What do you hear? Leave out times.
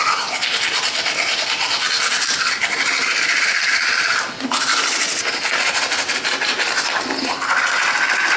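Manual toothbrush scrubbing teeth in quick back-and-forth strokes.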